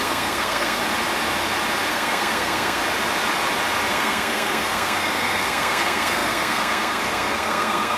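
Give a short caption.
Korail 8200-series electric locomotive 8207 standing with its equipment running: a steady whir with several high whining tones.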